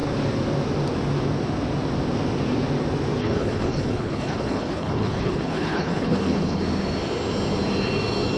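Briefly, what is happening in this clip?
Cobra's Curse spinning roller coaster car running along its track: a loud, steady rumble that holds level throughout.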